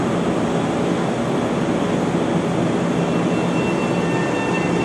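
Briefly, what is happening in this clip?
Bombardier M7A electric multiple unit standing with its equipment humming steadily.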